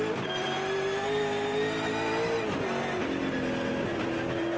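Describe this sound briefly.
V8 touring car's V8 engine at racing speed, heard from inside the cockpit. It rises through the revs in long climbs, and the pitch drops sharply several times at gear changes and braking.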